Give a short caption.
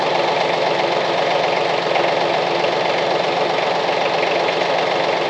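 Compact tractor engine running steadily as it lifts and carries a metal roof truss on a front-loader boom pole, its note shifting slightly a couple of times.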